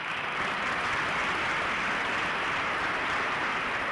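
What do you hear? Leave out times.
Audience applause: a few scattered claps.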